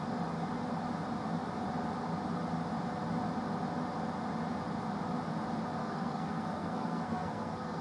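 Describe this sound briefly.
Fume extractor fan running steadily, drawing air in through a flat-screen hood: a constant rush of air with a low hum.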